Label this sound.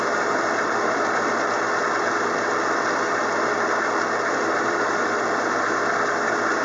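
rain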